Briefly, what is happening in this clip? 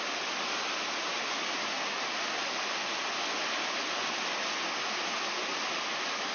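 Steady rushing of a waterfall's white water pouring down a sloping rock slab, heard close up.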